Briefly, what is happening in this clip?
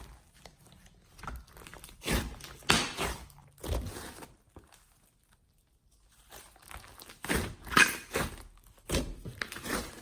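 Hands squishing, folding and stretching thick green slime mixed with clay and small beads, giving irregular sticky crackles, pops and squelches.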